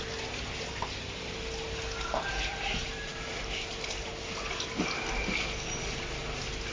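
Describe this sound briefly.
Water trickling from a garden hose over wet concrete while a scalded wild boar carcass is scrubbed by hand, under a faint steady hum.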